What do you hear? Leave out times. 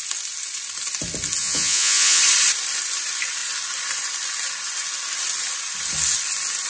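Stir-fried rice and vegetables sizzling steadily in a hot frying pan, with occasional low knocks and scrapes.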